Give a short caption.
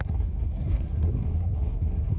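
Steady low rumble of a car being driven, heard from inside the cabin: road and engine noise.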